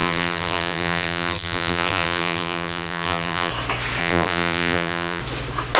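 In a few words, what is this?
clapping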